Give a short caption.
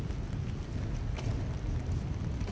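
Rainy city street ambience: a steady low rumble, with rain pattering on an umbrella overhead and a few faint ticks of drops.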